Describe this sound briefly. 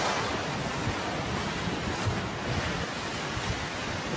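Strong storm wind heard from inside a building: a steady rushing noise.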